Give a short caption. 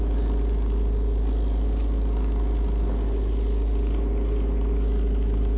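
Fishing boat's engine running steadily at a constant speed, a loud, even drone with a deep rumble.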